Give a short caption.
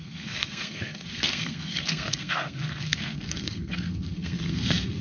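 Border collie chewing and cracking a wooden stick.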